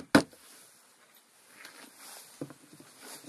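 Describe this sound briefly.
Hammer blows on a wooden block, driving a new seal into a tractor's input shaft housing.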